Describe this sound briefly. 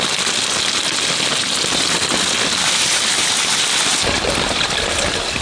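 Heavy rain falling steadily.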